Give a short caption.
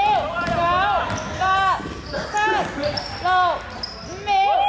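Basketball shoes squeaking on a sports-hall floor as players cut and stop: a run of short, sharp squeaks that rise and fall in pitch, with a ball bouncing.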